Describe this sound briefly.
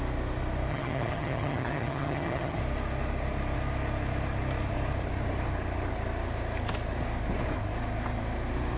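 KTM 390 Adventure's single-cylinder engine running at fairly steady, moderate revs as the bike is ridden along a dirt trail, with a few light clicks scattered through.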